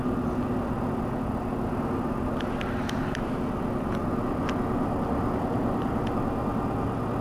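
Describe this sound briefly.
Mercedes-Benz Citaro C2 city bus idling at a standstill, its engine running steadily.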